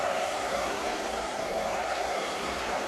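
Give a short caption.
Handheld hair dryer running steadily while blow-drying hair, its airflow an even, unchanging rush.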